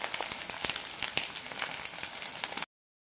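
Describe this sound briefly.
A vermicelli and egg omelette mixture sizzling as it fries in a little oil in a nonstick pan, with many small pops.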